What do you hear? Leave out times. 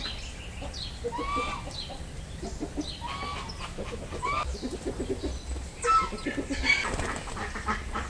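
Chickens clucking and calling, with small birds chirping now and then.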